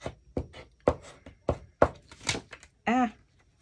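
Hands handling a paper cutout and glue on a collage page: a run of light taps and paper noises, about three a second, then a short hummed voice sound near the end.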